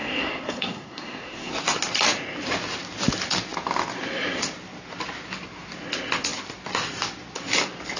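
Fingers picking at and peeling the plastic packaging on a sealed DVD case: scattered faint crinkles, ticks and small tearing sounds.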